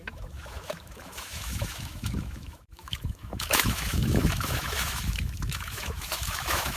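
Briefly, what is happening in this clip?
A hooked fish thrashing and splashing in shallow water against the rocks as it is landed by hand, with wind buffeting the microphone.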